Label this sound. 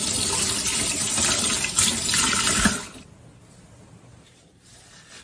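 faucet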